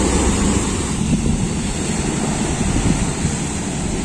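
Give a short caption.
Wind buffeting the microphone with a steady low rumble, over the wash of small waves on the shore.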